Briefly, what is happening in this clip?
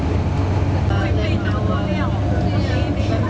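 Steady low rumble of a tour coach's engine and tyres at highway speed, heard from inside the passenger cabin.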